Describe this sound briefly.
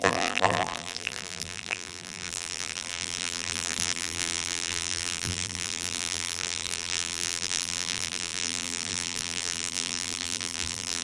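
Sliced red and green peppers sizzling steadily in hot olive oil in a wok.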